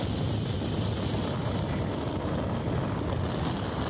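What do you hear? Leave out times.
Motorcycle riding steadily along a road: a continuous engine drone mixed with rushing wind and road noise, with no breaks.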